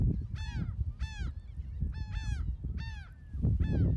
Soundscapes > Nature
Sea birds and wind
Recorded on iPhone16
birdsong, shore, nature, birds, field-recording, bird, beach